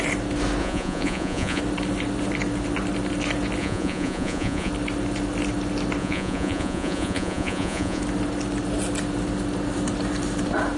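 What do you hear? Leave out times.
A cat chewing and lapping raw chicken from a stainless-steel bowl.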